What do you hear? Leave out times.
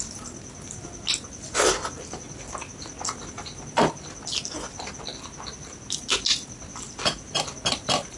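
Close-miked eating sounds: soft, irregular wet clicks of chewing and of a bare hand mixing rice with fish curry on a steel plate, with a few sharper clicks.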